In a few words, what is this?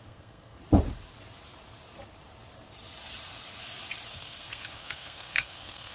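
knife chopping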